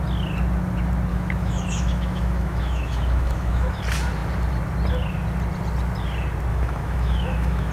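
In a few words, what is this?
bird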